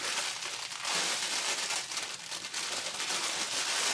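Clear plastic packaging crinkling as it is handled and pulled open, loudest in a burst about a second in.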